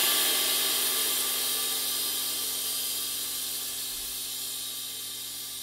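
Istanbul Mehmet Legend 21-inch sizzle ride cymbal ringing out after a strike, its wash fading steadily away with no new hit.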